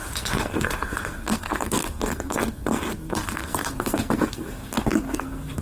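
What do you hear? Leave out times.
Long acrylic nails tapping and scratching on a jewelled, gold-trimmed fabric boot: a quick, irregular patter of sharp clicks.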